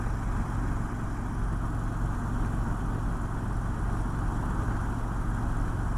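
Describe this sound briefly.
Harley-Davidson Electra Glide Ultra Limited V-twin engine running steadily at highway cruising speed, its low rumble mixed with steady wind rush on the rider's microphone.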